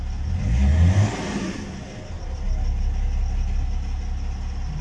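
BMW diesel engine idling with its exhaust silencer removed, so it runs loud, given a brief rev about a second in before settling back to a steady idle. It is running just after its timing chain has been set.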